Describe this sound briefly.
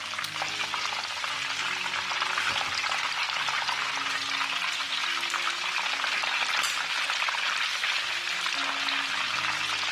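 Flour-coated chicken pieces frying in hot oil in a pan: a dense, steady sizzle.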